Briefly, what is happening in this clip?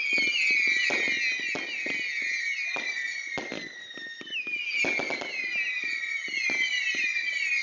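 Fireworks firing volley after volley of whistling shots.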